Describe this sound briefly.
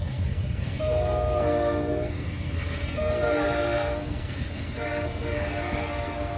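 Amtrak diesel locomotive's multi-note air horn sounding a series of about six blasts, short and long, the typical signal for a grade crossing. Under it, the low rumble of the passing passenger train.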